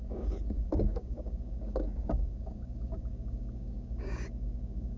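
Knocks and scuffs on a wooden nest box as a barn owl leaps out with its prey: a sharp knock about a second in is the loudest, with two more near two seconds and lighter ticks after. A couple of short hissing bursts follow near the end.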